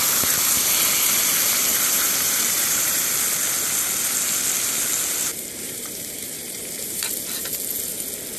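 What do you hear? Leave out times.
Marinated meat frying in a hot pan on a portable butane camp stove: a steady, loud sizzle.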